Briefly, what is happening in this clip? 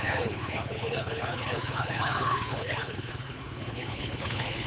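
A motor scooter's engine running steadily close by.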